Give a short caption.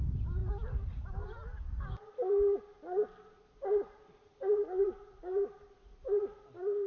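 A pack of Grand Bleu de Gascogne hounds giving tongue as they run a hare's line: deep bays, many voices overlapping, with wind rumbling on the microphone.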